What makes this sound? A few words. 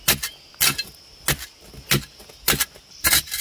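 hoe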